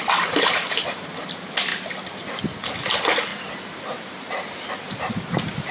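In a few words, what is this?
dog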